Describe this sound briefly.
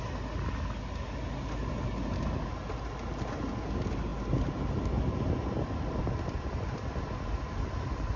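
Steady road noise inside a moving car's cabin in heavy rain: low tyre rumble, with raindrops ticking on the windshield.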